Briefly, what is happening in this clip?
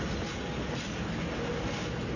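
SM42 diesel shunting locomotive passing on the track.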